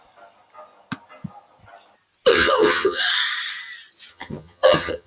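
A person coughs once, loud and sharp, about two and a half seconds in, after a near-silent stretch broken only by a few faint clicks. Short, sharp sounds start again near the end.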